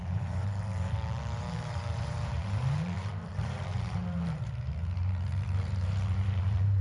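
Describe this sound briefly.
Several demolition derby cars' engines running and revving at once, their pitch repeatedly rising and falling as the cars push and ram each other.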